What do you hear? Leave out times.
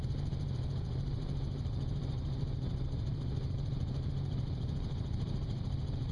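Helicopter in steady flight, heard from inside the doors-off cabin: a constant low drone of engine and rotor mixed with the rush of wind through the open doorways.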